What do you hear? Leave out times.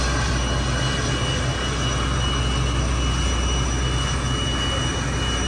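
Steady ramp noise under a parked Boeing 747: the auxiliary power unit and air-conditioning packs running, a constant rushing with a low hum and a steady high whine.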